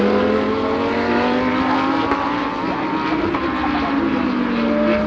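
GT3 race car engines running hard on track, more than one engine note overlapping, their pitch rising and falling as the cars accelerate, shift and pass.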